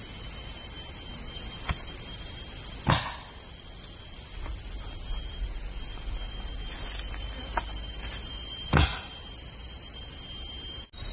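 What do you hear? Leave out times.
Machete chopping wooden poles.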